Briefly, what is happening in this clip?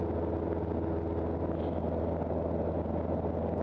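Cessna 172's piston engine and propeller in steady cruise, heard from inside the cabin as a constant droning hum that holds one pitch throughout.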